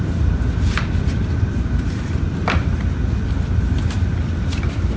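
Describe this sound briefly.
A die-cut paperboard box blank is handled and folded on a table: papery rustling and scraping, with a few sharp snaps as tabs and creases are bent. Under it runs a steady low room hum.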